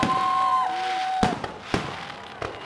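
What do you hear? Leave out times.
Aerial fireworks display: a rapid series of sharp bangs from bursting shells, mixed with several long, high whistling tones that glide and hold.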